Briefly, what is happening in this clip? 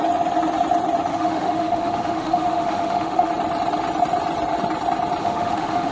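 Hind combine harvester's diesel engine running steadily as the machine drives, a constant mechanical drone.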